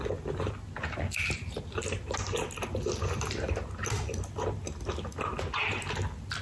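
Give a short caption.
A person eating spicy ramen with squid up close: chewing and slurping of noodles, with many short clicks from the chopsticks and food.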